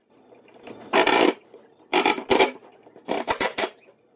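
Cordless impact driver running in about five short trigger bursts, driving metal self-tapping screws through a PVC junction box's mounting tab into a jon boat.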